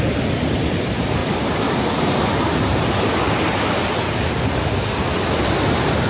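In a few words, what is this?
ocean waves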